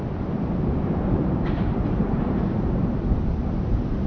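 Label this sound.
wind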